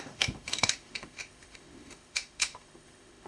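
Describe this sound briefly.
Small metal clicks and ticks of a screw and metal parts being handled as a screw is fitted into a Betamax VCR's head drum assembly.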